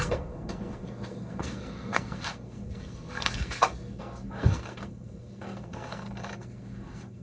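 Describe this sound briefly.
1998 Hunter Sea Air 52-inch ceiling fan coasting down with its power off, a faint steady low hum underneath.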